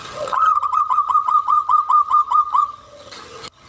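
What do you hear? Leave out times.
Local zebra dove (perkutut) singing loudly and in full form.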